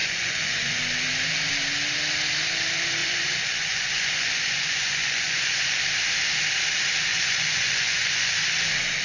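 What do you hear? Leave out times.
A car cruising at highway speed: a steady engine drone under wind and road noise.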